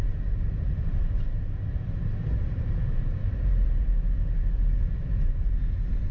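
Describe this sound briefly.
Steady low rumble of a car driving along a snow-covered road, engine and tyre noise heard from inside the cabin.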